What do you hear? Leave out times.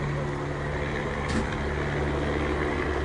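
Military helicopter flying low overhead.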